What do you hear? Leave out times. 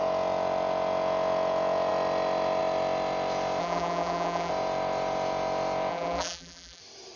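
Airbrush hissing as it sprays, the trigger let off briefly a few times.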